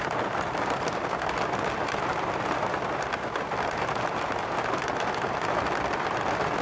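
Steady rain on a camper van's roof, heard from inside: an even hiss with many scattered taps of single drops.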